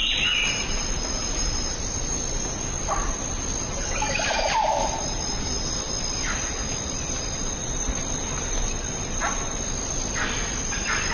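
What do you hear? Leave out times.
Natural ambience: a steady high insect drone, like crickets.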